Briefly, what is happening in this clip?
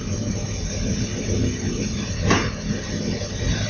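Steady rumble and hiss of a boiler room with live steam lines, with three short knocks as a drip-leg valve is worked by hand.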